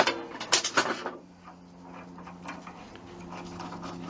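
Metal hand tools clanking against a VW Type 1 alternator pulley as its nut is loosened with a wrench: a few sharp clanks in the first second, then lighter clicks and rubbing as the pulley is handled. The pulley is being taken apart to add a shim and slacken a belt that is too tight.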